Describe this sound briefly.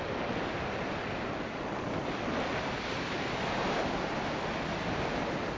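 Airflow rushing over the microphone of an action camera mounted on a radio-controlled slope-soaring glider in flight. It is a loud, steady rush of wind noise that swells and eases slowly, with no motor sound.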